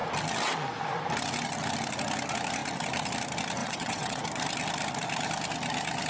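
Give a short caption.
Wheelstander drag truck's engine running loudly at a steady idle through its upright exhaust stacks.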